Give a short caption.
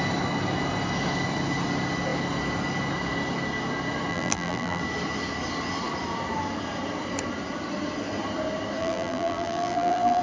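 Southeastern Class 376 Electrostar electric multiple unit pulling out of the platform and running away, its rumble slowly fading.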